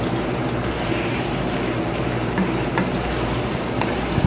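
Chicken drumsticks and cubed potatoes frying in oil in a non-stick pan: a steady sizzle, with a few faint ticks and a low knock near the end as a wooden spatula comes in to stir.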